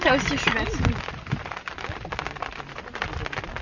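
A woman's voice briefly at the start, then a person chewing a mouthful with low outdoor background noise.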